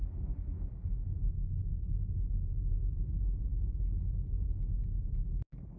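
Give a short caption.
Car driving on a rough dirt road, heard from inside: a steady low rumble of tyres and engine.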